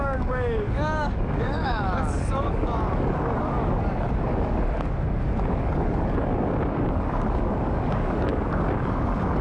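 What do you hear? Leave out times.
Loud, steady wind rushing over the camera microphone during a tandem parachute descent under an open canopy.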